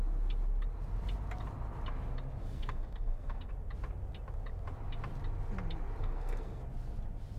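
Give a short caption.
Mack truck's diesel engine running with a heavy steady rumble heard inside the cab.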